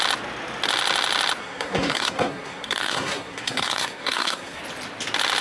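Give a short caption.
Press cameras' shutters firing in continuous-shooting bursts.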